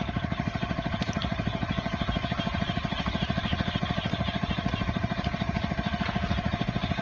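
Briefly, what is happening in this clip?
A small engine running steadily at an even pulse, with faint voices.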